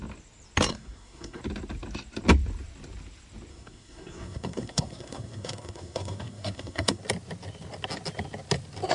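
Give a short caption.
Scattered plastic clicks, snaps and knocks as a Toyota dashboard's centre air-vent panel is pried loose and handled.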